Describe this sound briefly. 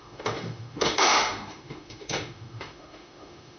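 Five separate knocks and clatters of cookware being handled and set down on a glass-top stove.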